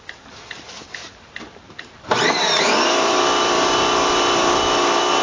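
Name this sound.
pressure washer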